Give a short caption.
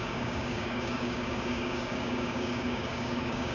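Steady machine hum of a running motor or fan, several pitched tones held level without change.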